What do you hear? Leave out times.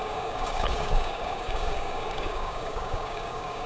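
Motorcycle riding along at a steady pace: the engine's steady running mixed with air rushing past, and a few short low thumps.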